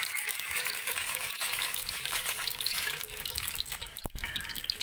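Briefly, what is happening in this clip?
Mustard seeds spluttering in hot oil in a stainless steel pan: a dense run of small pops and crackles over a frying hiss.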